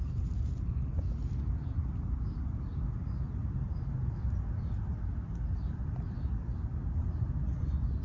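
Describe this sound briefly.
Small birds chirping in short, high, repeated notes over a steady low rumble.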